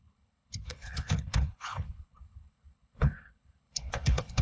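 Computer keyboard being typed on: a quick run of keystrokes about a second in, a single keystroke after a pause, then another quick run near the end, as a password is entered and confirmed.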